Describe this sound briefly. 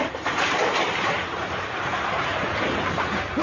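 A low steady hum.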